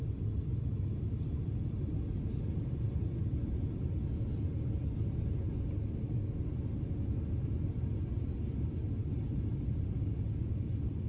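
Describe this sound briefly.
Steady cabin noise of an Airbus A350-1000 airliner descending on approach, heard from a window seat over the wing: a deep, even rumble of its Rolls-Royce Trent XWB engines and the airflow over the airframe.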